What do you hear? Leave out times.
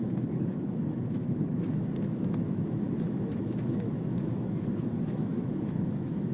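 Steady low roar of engines and rushing air inside an Airbus A330 cabin, heard from a window seat during the descent to land.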